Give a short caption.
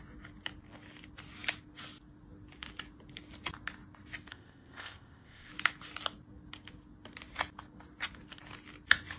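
Paper cards and packaging being handled: rustling, sliding and light sharp taps, in many short bursts.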